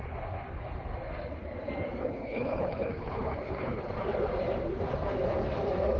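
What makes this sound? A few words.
jet aircraft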